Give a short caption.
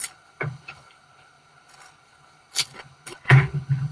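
Trading cards in clear plastic holders being handled: a few faint clicks.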